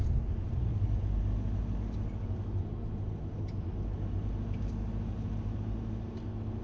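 Steady low rumble of a car's engine and road noise heard from inside the cabin while driving, with a faint steady hum and a few light ticks.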